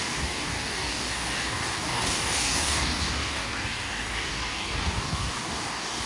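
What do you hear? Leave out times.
Rain and traffic on a wet street.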